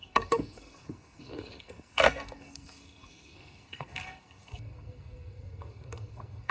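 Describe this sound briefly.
Knife chopping cooked meat on a wooden cutting board.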